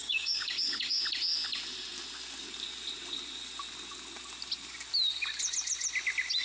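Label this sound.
bird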